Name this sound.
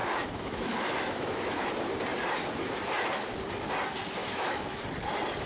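freight train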